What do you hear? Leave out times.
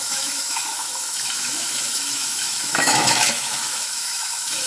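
Kitchen faucet running steadily into a sink during hand dishwashing, with glasses, a mug and plastic containers knocking and clinking against each other and the sink about half a dozen times.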